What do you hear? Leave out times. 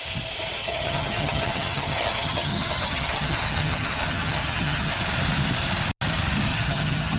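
Compressed air hissing through a homemade Tesla turbine driving an RC car.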